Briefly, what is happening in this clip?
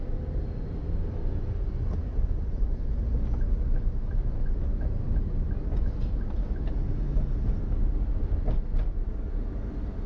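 Steady low rumble of a car driving, heard from inside the cabin through a dashcam microphone: engine and road noise with a few faint ticks.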